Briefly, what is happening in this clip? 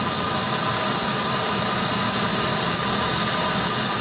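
Handheld gas torch flame hissing steadily while it heats a copper refrigerant tube at a refrigerator compressor for brazing.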